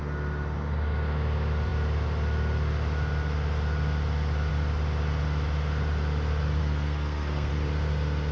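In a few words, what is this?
travel lift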